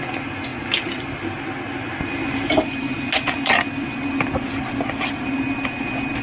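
Light clicks and knocks of kitchen handling on a plastic cutting board: a few sharper clicks about two and a half to three and a half seconds in, then lighter taps as a kitchen knife cuts through a thin egg pancake. A steady low hum runs underneath.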